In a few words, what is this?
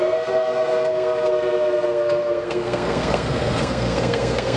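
steam train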